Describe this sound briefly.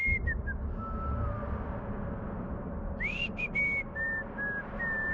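A man whistling a little tune: short notes that swoop up and longer notes that are held.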